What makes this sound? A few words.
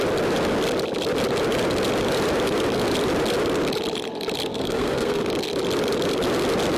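motorcycle ride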